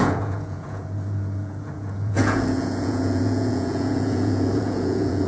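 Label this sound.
washing machine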